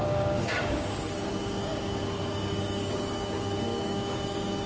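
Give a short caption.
Injection molding machine running during a mold test: a steady mechanical hum with several steady tones.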